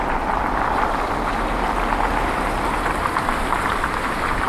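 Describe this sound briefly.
Bicycle tyres rolling over a snowy street.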